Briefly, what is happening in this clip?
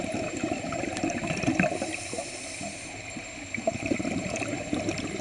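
Scuba breathing heard underwater.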